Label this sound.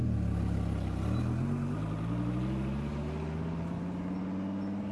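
car engine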